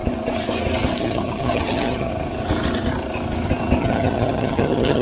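Dirt bike engine running at a fairly even level through the whole stretch, with a steady tone running through its rumble.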